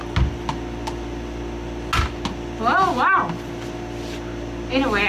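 Small toy basketball play: a dull thump about half a second in, then a single sharp knock about two seconds in, the loudest sound, typical of the ball striking the toy hoop's plastic backboard. Short rising-and-falling vocal sounds follow twice, the second running into laughter.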